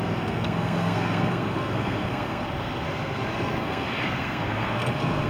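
Car interior noise while driving: engine hum and tyre/road noise heard from inside the cabin, steady throughout.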